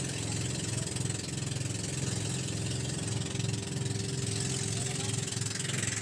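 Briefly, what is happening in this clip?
Motorized outrigger boat (bangka) engine running steadily at cruising speed, a rapid even low pulsing, over a hiss of wind and choppy water.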